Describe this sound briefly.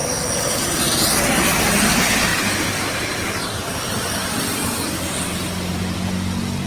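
Vehicles driving past one after another on a rain-soaked, water-covered road, their tyres hissing and throwing up spray in a swelling swoosh with each pass.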